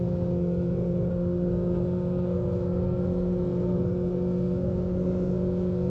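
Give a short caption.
A Mercury Pro XS outboard motor runs steadily, pushing the boat along. It is heard from right beside the cowling.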